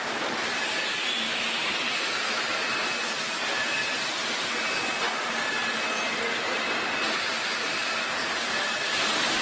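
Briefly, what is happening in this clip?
Automatic sugar packing and baling line running: a steady hiss and machine whir with a few faint high tones and occasional light clicks.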